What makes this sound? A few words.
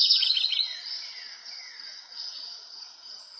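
birds and insects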